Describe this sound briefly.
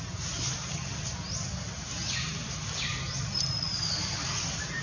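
Small birds chirping in short, high, falling notes over and over.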